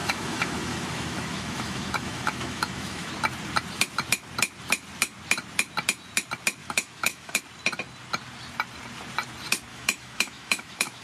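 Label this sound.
hammer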